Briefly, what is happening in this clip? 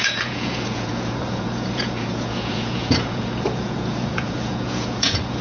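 Metal clinks and knocks from a brass faucet body and its copper tubing being handled and cut with hand tools.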